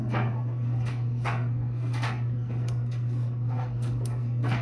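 A piston ring being worked by hand onto a two-stroke piston: a handful of short, light clicks and scrapes, irregularly spaced, over a steady low hum.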